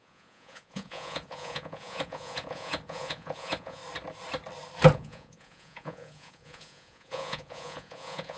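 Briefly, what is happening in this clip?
Rapid, even rasping strokes of a CPM Cru-Wear knife blade (Bark River Wilderness Explorer) cutting through rope on a weighted edge-retention test rig.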